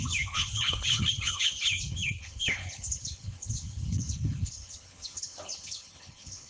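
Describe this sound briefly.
Small birds calling faintly.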